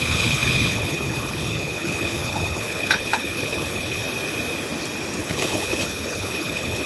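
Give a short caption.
Outdoor ambience with scattered clicks and knocks over a low rumble.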